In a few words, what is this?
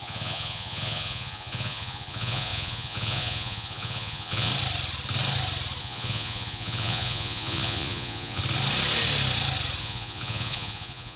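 motorcycle engine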